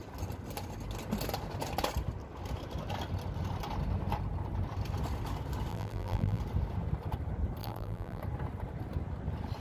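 City street noise: a steady rumble of traffic with scattered clicks and knocks throughout.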